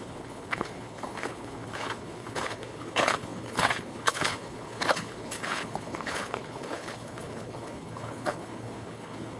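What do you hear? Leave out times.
Footsteps crunching on a gravel driveway: a few scattered steps.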